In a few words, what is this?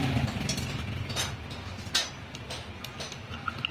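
hand tools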